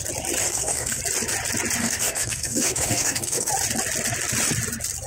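Thin plastic barrier film crinkling and rustling as it is wrapped and twisted around a tattoo machine by hand, in a run of small crackles.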